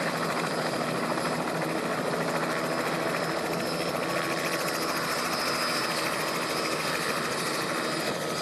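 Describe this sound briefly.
Robinson R66 helicopter's Rolls-Royce RR300 turboshaft engine whining steadily over loud rotor noise as it comes in and hovers low to land.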